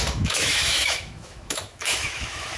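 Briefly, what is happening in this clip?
Cordless impact wrench running bolts on the side cover of a Yamaha XJR400 engine.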